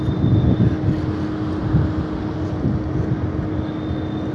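A steady, distant engine or machine hum, with wind rumbling on the microphone.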